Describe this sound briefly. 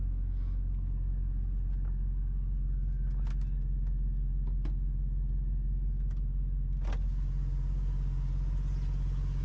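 Volvo VNL semi-truck's diesel engine idling steadily, a constant low drone heard from inside the cab, with a few sharp clicks and knocks of handling.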